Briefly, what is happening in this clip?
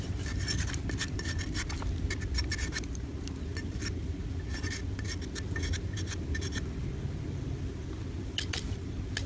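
A metal cleaver shaving and trimming a thin wooden stick: repeated short scraping strokes of the blade along the wood, with sharp clicks as it bites.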